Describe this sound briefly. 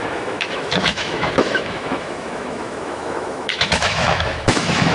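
Italian cylinder aerial firework shells bursting one after another.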